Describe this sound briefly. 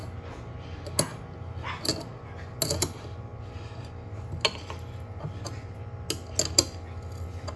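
Ratcheting combination wrench clicking in short, irregular strokes as the nuts on a brake proportioning valve bracket are tightened, over a steady low hum.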